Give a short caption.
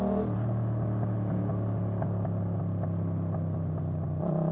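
2019 Yamaha MT-07's parallel-twin through a Roadsitalia Doublefire titanium exhaust, pulling up through the gears.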